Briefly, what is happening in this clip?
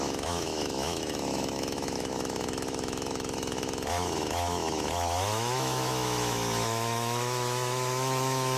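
A Piranha chainsaw cutting a block of wood. After a few light knocks.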